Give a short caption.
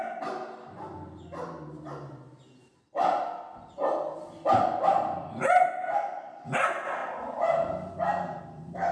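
Recorded dog barking played through a speaker.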